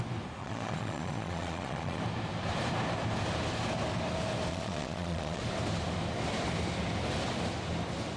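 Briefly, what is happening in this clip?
Meitetsu electric trains passing on an elevated railway viaduct: a continuous roar of wheels and traction motors, mixed with road traffic and wind buffeting the microphone.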